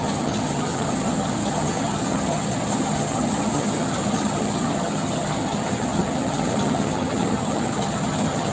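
Steady background noise: an even hiss with a constant high-pitched band and a faint low hum, and a single small click about six seconds in.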